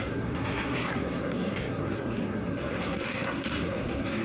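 A few light clicks and knocks of a spoon against a pot as a small child stirs, spaced out with a sharper one about a second in.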